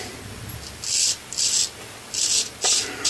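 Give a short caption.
Gold Dollar 66 straight razor scraping through lathered stubble in many short, faint, irregular strokes.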